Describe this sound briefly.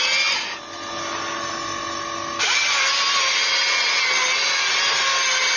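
ICS 890 hydraulic diamond chain saw cutting into a concrete wall with water feed, a steady high grinding whine under load.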